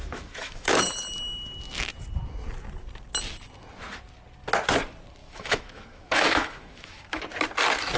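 Cardboard packing being pulled, torn and crumpled out of the box around a new motorcycle jack. It comes as a string of about six rough scraping, crunching handling noises, with a brief ringing tone after the first loud one.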